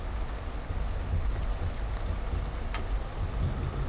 from/behind window, Mladinska, Maribor, Slovenia - rain in march, few ice crystals
15 March 2015